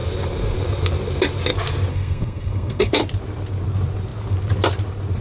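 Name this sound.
wood fire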